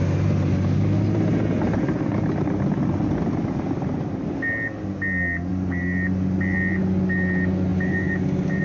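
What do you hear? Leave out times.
Komatsu D61 crawler bulldozer's diesel engine running steadily under load as it pushes soil with its blade.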